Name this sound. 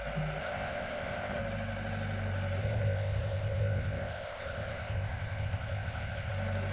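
excavator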